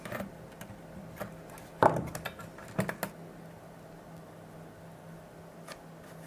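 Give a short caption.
Irregular small clicks and taps of hands handling the circuit board, components and wiring inside a bench power supply.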